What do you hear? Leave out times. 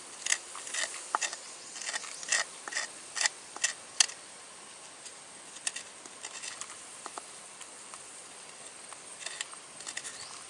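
A bamboo stick scraping and tapping against an earthenware dish as chopped lemongrass, chilli and herbs are pushed off it into a clay pot of beer, in a run of sharp clicks and scrapes.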